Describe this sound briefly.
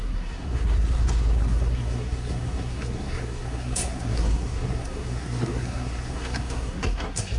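City bus driving along with a steady low rumble of engine and road noise.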